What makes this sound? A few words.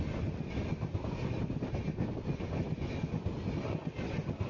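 train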